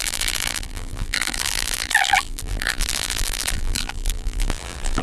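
Phillips screwdriver backing screws out of an amplifier's sheet-metal top cover: several runs of rapid clicking with a brief squeak about halfway through, then a few scattered clicks as the loose screws are handled.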